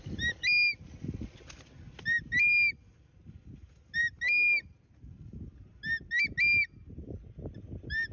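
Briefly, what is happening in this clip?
A hawk-eagle giving shrill whistled calls.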